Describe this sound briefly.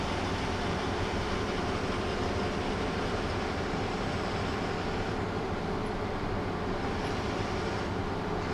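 Bus driving at a steady speed, heard from inside: a constant engine hum and road drone, with the upper hiss easing off for a moment a few times.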